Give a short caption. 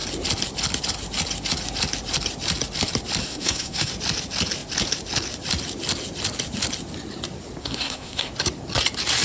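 White paper origami flasher (a 24x24 flasher supreme) crinkling and crackling as it is twisted and squeezed shut between the hands, its many creases giving quick small clicks.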